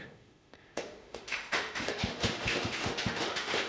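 A small audience applauding, starting about a second in and going on as a steady patter of hand claps.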